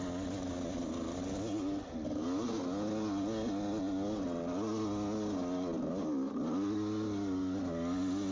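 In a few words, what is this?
dirt bike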